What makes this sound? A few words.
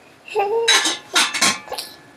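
baby and dishes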